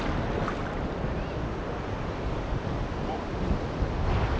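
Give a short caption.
Ocean surf washing onto the beach, with wind buffeting the microphone in a heavy low rumble.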